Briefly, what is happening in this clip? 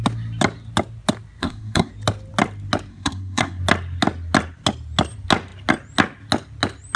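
Hatchet chopping a wooden spoon blank of century-old fence-post wood, held against a wooden board.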